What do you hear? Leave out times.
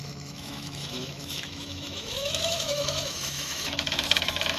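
Electric motors and geartrains of RC rock crawlers whining as they climb granite.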